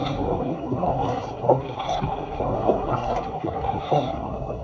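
Water rushing and splashing along the hull of a surfski paddled through small waves, with the paddle blades dipping into the water roughly once a second.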